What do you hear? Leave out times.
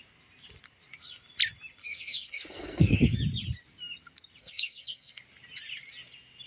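A flock of house sparrows chirping continuously, many short quick chirps overlapping as the birds feed.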